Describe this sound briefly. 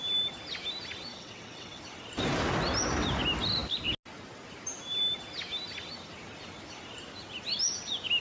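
Birdsong ambience.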